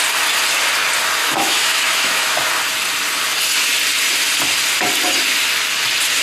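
Onion, garlic and anchovies sizzling gently in plenty of olive oil over a low flame, wilting rather than frying, while a wooden spoon stirs them and knocks lightly against the pan a few times.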